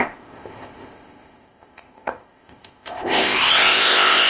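Makita miter saw switched on about three seconds in, its motor running loudly as the blade cuts through a short wooden board to make a segment. A couple of light knocks come before it.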